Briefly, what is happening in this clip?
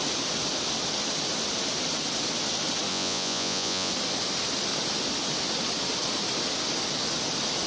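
Steady rushing of water pouring over a concrete weir.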